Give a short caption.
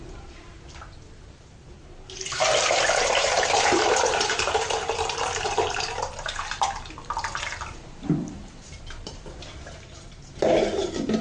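Liquid poured into an aluminium pot.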